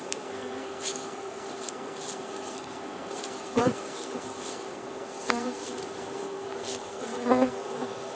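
Honeybees humming steadily at the entrances of a row of wooden hives, with three brief louder buzzes about three and a half, five and a half and seven and a half seconds in.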